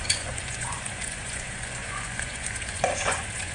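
Thickened sugar syrup boiling hard in a stainless steel pan, a steady bubbling hiss. There is a sharp tap right at the start and a fainter one about three seconds in.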